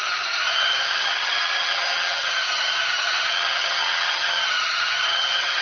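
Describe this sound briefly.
Bauer 1678E-B portable metal-cutting bandsaw with a fine 24-tooth blade, at turned-down speed, cutting through round aluminum bar lubricated with oil.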